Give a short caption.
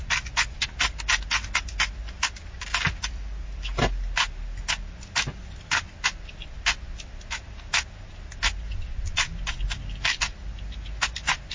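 Lego bricks being pulled apart by hand.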